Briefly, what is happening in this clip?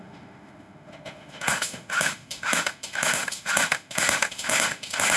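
ICS MP5 airsoft electric gun firing.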